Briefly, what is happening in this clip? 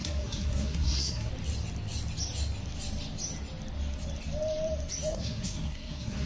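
Scissors snipping through thin georgette fabric in a run of short cuts.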